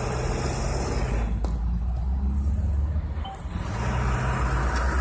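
Steady low engine and road rumble of a car driving on a highway, heard from inside its cabin.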